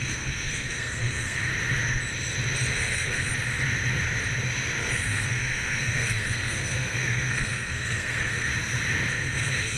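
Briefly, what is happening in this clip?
Wind rushing over a body-worn action camera's microphone while skis hiss and scrape over hard-packed snow during a downhill run.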